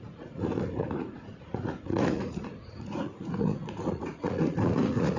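Kitchen knife slitting and scraping through packing tape along a cardboard box seam, the tape tearing in a run of uneven rasping strokes, loudest about two seconds in.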